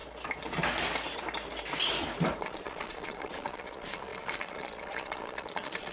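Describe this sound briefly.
Thick zucchini adjika simmering in a large pot: a steady patter of small bubbles popping.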